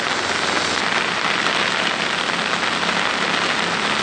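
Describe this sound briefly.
Heavy monsoon rain falling on a flooded paddy field, a steady dense hiss of drops striking the water.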